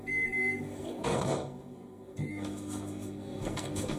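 Microwave oven being set and started: a half-second beep, a clunk about a second in as the door shuts, then a short beep at which the oven starts its steady running hum.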